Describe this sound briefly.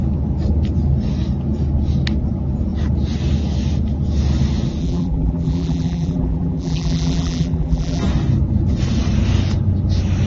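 Pen tip scratching across paper in a run of short strokes as digits are written and the lines of a box are drawn, over a low steady hum.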